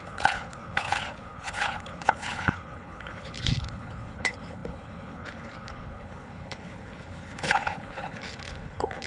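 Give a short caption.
Kitchen knife slicing bell peppers into strips on a wooden cutting board.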